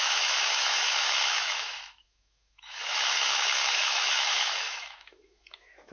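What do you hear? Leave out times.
Yato YT-82902 12-volt cordless impact ratchet running free with no load, in two runs.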